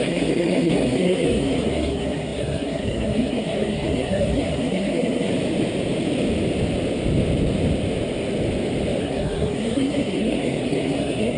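Wind buffeting the microphone, a steady low rushing noise with no pauses.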